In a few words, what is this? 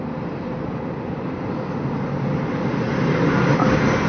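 train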